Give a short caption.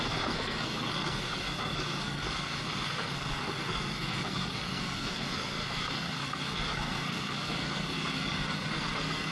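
Off-road four-wheeler's engine running at a steady, even speed, with no rise or fall in pitch.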